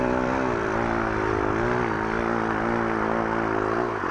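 MRF 140 RC pit bike's single-cylinder four-stroke engine held at high revs on a steep snowy hill climb, the pitch rising and dipping slightly under load. The revs drop away about four seconds in.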